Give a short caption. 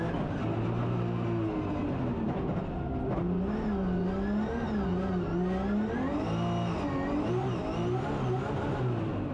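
900 bhp BMW M3 drift car at race pace, heard from inside the cabin: the engine's revs climb and drop over and over as it accelerates, shifts and slows through the corners.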